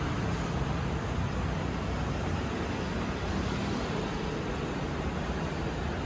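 Steady city traffic noise: an even wash of road noise without any distinct events.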